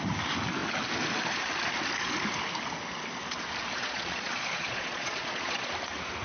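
Small waves washing and lapping against a rocky, pebbly shoreline in a steady rushing wash.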